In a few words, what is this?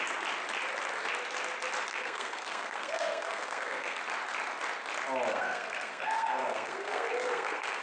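applause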